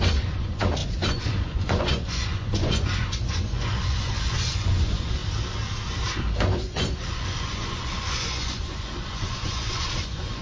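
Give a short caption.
Steady low rumble and mechanical clatter on the footplate of the Ffestiniog Railway's narrow-gauge steam locomotive Blanche.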